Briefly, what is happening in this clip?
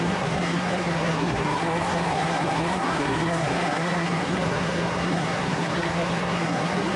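A steady mechanical hum from a running motor.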